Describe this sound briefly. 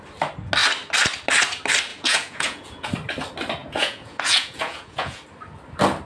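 A cleaver chopping chicken on a wooden chopping block.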